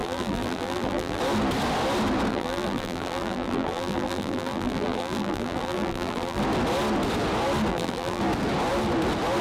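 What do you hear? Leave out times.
McLaren sports car on a straight-piped, top-mount FI exhaust being revved again and again, well over a dozen short rising revs in a row, with sharp crackling pops from the exhaust throughout.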